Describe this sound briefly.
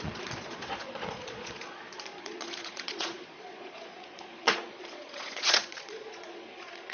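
Clear plastic bag crinkling and crackling as it is handled and cut open with a knife.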